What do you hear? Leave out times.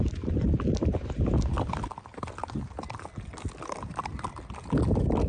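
Hooves of shod Criollo horses clip-clopping along a trail, with iron shoes on all four feet, in a steady run of irregular knocks. A low rumble comes and goes under the hoofbeats, in two long stretches.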